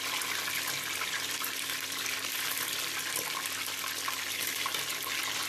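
Chicken half frying in shallow oil in a steel pot: steady sizzling and crackling as hot oil is spooned over it. A faint steady low hum runs underneath.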